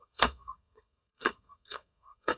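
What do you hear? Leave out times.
Close, crisp crunching of a raw green vegetable being bitten and chewed.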